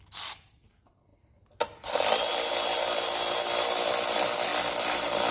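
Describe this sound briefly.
Cordless power drill turning a socket on an extension, running a fuel-pump clamp bolt down.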